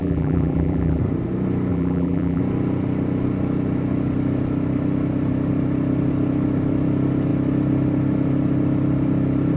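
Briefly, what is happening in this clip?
A 2014 Ducati Hyperstrada's V-twin engine running under way.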